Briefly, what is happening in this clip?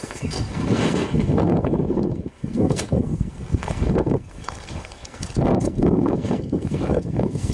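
Gunshots on a 3-gun match stage.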